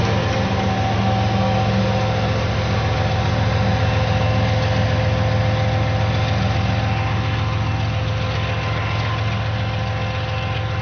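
Union Pacific GE wide-cab diesel locomotive's engine running with a steady low drone as the slow intermodal train moves away, gradually fading.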